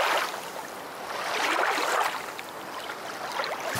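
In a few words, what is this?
water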